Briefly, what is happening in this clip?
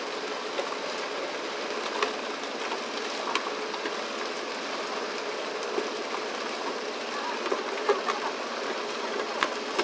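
A steady rush of water spray and boat noise, with irregular sharp slaps and knocks as tuna are swung aboard on poles and land on the deck.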